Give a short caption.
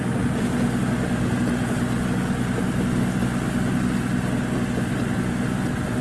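Small Kubota tractor's diesel engine running steadily under load as it tills a muddy, flooded rice paddy.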